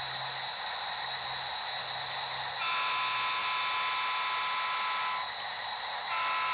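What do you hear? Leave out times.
Sound decoder of an HO-scale model diesel locomotive, playing through its small onboard speaker and heard over a video call.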